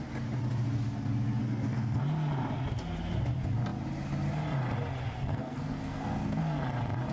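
GAZ-66 truck's engine revving under load as the truck drives through deep snow, its pitch rising and falling several times.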